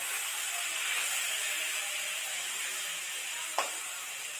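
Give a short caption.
Masala-coated surmai fish pieces sizzling in hot oil in a steel kadai.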